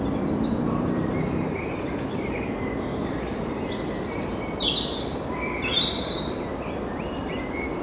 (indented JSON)
{
  "title": "Dulwich Wood",
  "date": "2010-04-16 16:20:00",
  "description": "Recorded during the flypath closure week due to the ash cloud.\nRecorder: Edirol R4 Pro\nMicrophones: Oktava MK-012 in Bluround® setup",
  "latitude": "51.43",
  "longitude": "-0.07",
  "altitude": "97",
  "timezone": "Europe/London"
}